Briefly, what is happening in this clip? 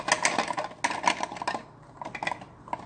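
Peeled garlic cloves dropped by the handful into the plastic bowl of a small food processor, knocking and clattering against the plastic in several bunches.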